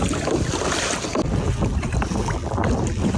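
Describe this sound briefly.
Choppy water lapping and slapping against a moving kayak's hull, short splashes over a steady low wash, with wind buffeting the microphone.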